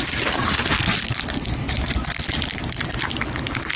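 Plastic bubble wrap crinkling and crackling as fingers squeeze and handle it, in a dense run of small irregular crackles with a few sharper snaps about halfway through.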